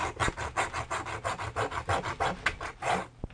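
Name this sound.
capacitor winding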